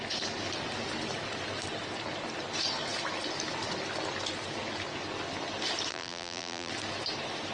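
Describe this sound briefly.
Battered chicken pakoras deep-frying in hot oil.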